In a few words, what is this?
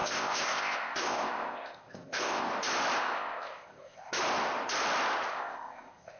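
pistol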